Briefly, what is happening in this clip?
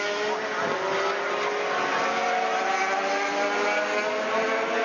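MotoGP racing motorcycles running on the circuit, heard from the grandstand.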